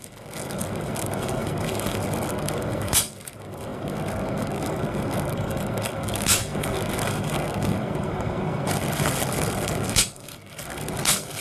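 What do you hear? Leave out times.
Plastic bubble wrap being squeezed between thumbs.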